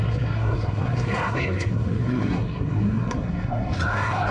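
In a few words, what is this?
engine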